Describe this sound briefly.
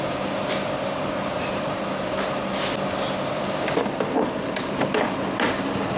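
Mito Pico Mixer MX-500 stand mixer: a steady motor hum with a few clicks and knocks.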